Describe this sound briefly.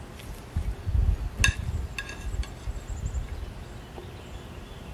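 A metal fork working in a platter of rice and chicken.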